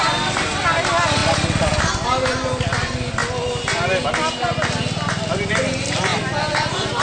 Soundscapes > Urban
Sound recorded in India where I explore the loudness produced by human activity, machines and environments in relation with society, religion and traditional culture.